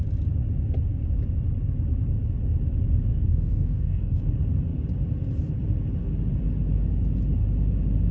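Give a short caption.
Car driving, heard from inside the cabin.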